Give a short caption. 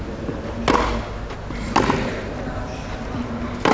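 Tennis ball knocks on a grass court.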